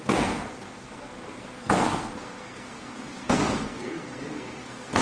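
Four right Muay Thai roundhouse kicks landing on a freestanding heavy bag, one sharp impact about every second and a half.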